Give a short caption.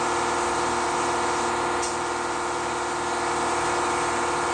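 LVLP gravity-feed spray gun hissing steadily as it sprays paint, over the steady hum of a 29-gallon air compressor running. A few faint clicks come through.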